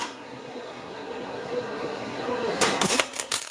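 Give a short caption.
MIG (wire-feed) welding of 12-gauge steel patches onto a dump truck box's uprights.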